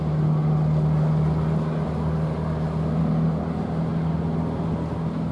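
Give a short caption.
Low, steady drone of a passing bulk carrier's diesel engine and exhaust, over a hiss of wind and water.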